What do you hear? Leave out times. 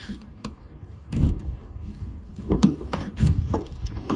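Rear door of a Ford Transit Custom van being unlatched and opened.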